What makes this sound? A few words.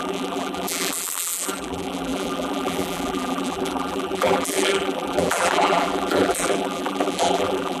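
MIG welder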